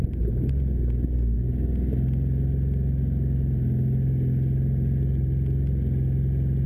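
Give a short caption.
John Deere Gator 855D utility vehicle driving on a dirt track, its three-cylinder diesel engine running with a steady low drone, heard from beside the front-left wheel.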